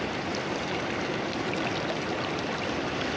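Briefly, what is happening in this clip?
River water running steadily over rocks.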